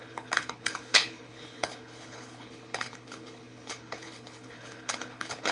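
A deck of oracle cards being shuffled and handled: irregular light clicks and flicks of card stock, over a steady low hum.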